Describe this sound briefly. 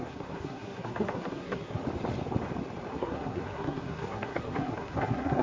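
Fishing boat's engine running low, mixed with wind buffeting the microphone, with a few light knocks.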